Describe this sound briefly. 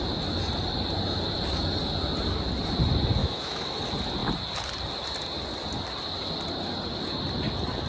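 Wind buffeting the microphone of a handheld camera carried outdoors.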